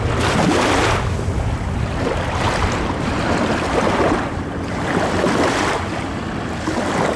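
Small waves lapping quietly on a pebbly lake shore: a soft wash that swells and ebbs about every second and a half, cut off suddenly near the end.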